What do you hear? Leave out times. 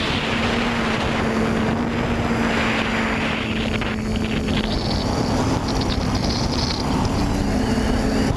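TBS Discovery Pro quadcopter's electric motors and propellers humming steadily, the pitch stepping up and down a little with throttle, under wind rushing over the onboard microphone.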